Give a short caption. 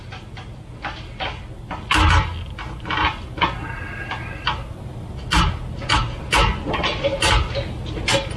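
Irregular light clicks and taps of plastic and metal as a replacement fuel pump module is handled with gloved hands over the fuel tank opening.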